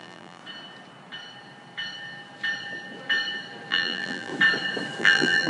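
NJ Transit commuter train pulling into the station, its bell ringing about one and a half strokes a second and growing steadily louder as the cab car nears. The wheels clatter over the rails in the last couple of seconds as the coaches roll past.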